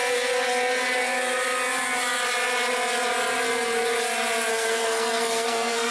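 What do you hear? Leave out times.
A pack of racing pocket bikes, several small high-revving engines whining at once, their pitches rising and falling as the riders accelerate and brake through the corners.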